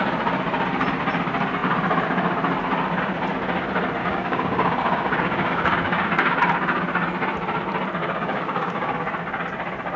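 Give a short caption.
BR Standard Class 7 Pacific steam locomotive 70000 'Britannia' working hard up a gradient with a heavy train.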